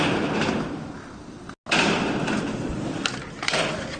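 Skateboard wheels rolling hard over concrete with sharp wooden clacks as the tail pops and the board strikes, the sound dropping out for an instant partway through; then more rolling and a few knocks as the board hits the metal rail.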